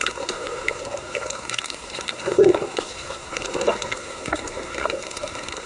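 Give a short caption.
Underwater water sound on a coral reef.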